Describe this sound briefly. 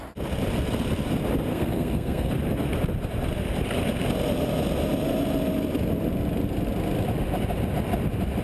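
Rental go-kart engines. A kart comes past the trackside.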